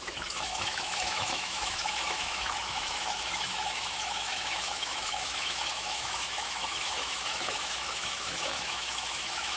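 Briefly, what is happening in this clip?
Hand dishwashing in a sink of soapy water.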